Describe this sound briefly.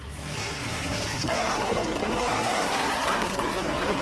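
1997 Ford F-350's 7.3-litre Power Stroke turbo-diesel V8, heard from inside the cab, goes from idle to hard revving.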